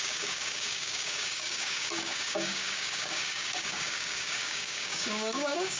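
Cooked penne stirred with a spatula into chicken and spinach frying in a square copper-coloured pan: a steady sizzle with scrapes and light clicks of the spatula against the pan. A brief voice sound comes about five and a half seconds in.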